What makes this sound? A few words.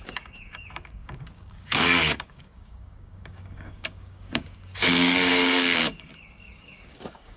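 electric screwdriver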